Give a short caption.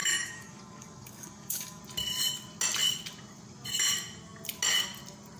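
Two metal forks clinking and scraping against a plate as leftover noodles are pushed together, about seven separate clinks and short scrapes at uneven intervals.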